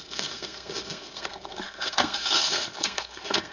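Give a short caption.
Parts being handled: scattered light knocks and clicks with rustling, like plastic or paper being moved about.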